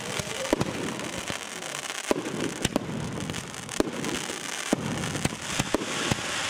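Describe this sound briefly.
Aerial fireworks going off one after another.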